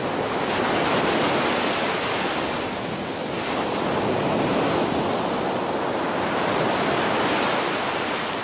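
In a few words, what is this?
ocean waves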